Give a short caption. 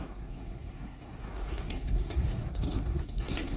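A stream of water from a garden hose splashes and patters over a motorcycle's fuel tank, seat and side panels as the bike is rinsed with plain water.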